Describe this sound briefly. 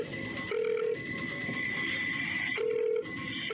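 Telephone ringing tone heard down the line while a call is placed.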